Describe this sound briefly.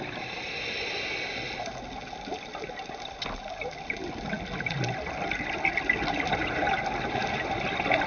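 Scuba diver breathing through a regulator, heard underwater.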